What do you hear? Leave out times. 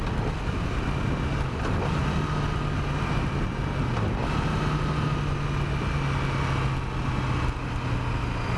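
Yamaha R6 sport bike's inline-four engine running at steady cruising revs, its note shifting only slightly, under a constant rush of wind and road noise.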